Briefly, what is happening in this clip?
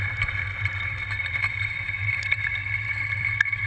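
A boat's motor and propeller heard underwater.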